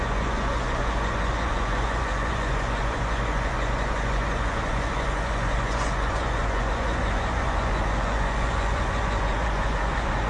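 Heavy diesel engine running steadily at an even speed, with no change in pitch or load.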